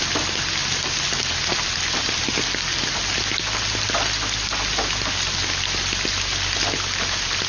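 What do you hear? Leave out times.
Waterfall: a steady hiss of falling water peppered with many small splashes and drips.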